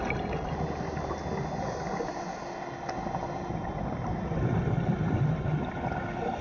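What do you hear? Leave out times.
Underwater sound through a GoPro camera housing.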